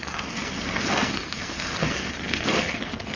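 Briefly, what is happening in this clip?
Plastic sheeting rustling and crinkling in irregular bursts as a heavy plastic-wrapped bundle is hauled out of an SUV's cargo area and dragged onto gravelly ground, with scuffs and shuffling steps.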